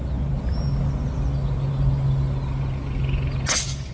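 A single shot from a Gauntlet 30 PCP air rifle firing a slug: one sharp crack near the end, with a brief tail after it. It sounded very weak.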